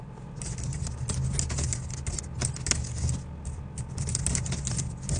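Typing on a computer keyboard: a rapid, uneven run of key clicks over a low, steady hum.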